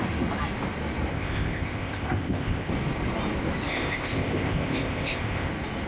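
Steady rumble of a moving passenger train heard from inside the carriage: the cars running along the track at speed.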